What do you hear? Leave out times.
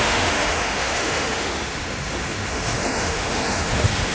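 Volcanic eruption's steady rushing roar.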